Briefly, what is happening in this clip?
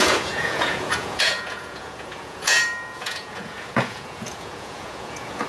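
Scattered metallic clinks and knocks, about six, from a long torque wrench and socket being handled and fitted onto a steel pillow-block bearing cap bolt; two of them ring briefly.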